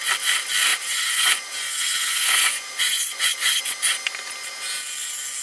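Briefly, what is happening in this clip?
A gouge cutting into a wood blank spinning on a lathe, hollowing out its face: a high hissing shear in repeated passes with short breaks.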